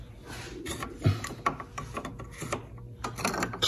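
Irregular clicks, taps and scraping as a no-spill coolant funnel's threaded metal adapter is handled and taken off the coolant filler neck, with one heavier thump about a second in. A low steady hum runs beneath.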